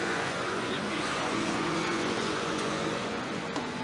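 Motor scooter engine running close by, with a steady hum strongest through the middle, over busy street noise.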